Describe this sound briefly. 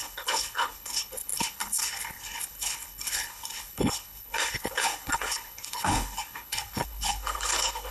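Parts of a gooseneck phone holder being handled and fitted together: scattered small clicks, taps and rubbing.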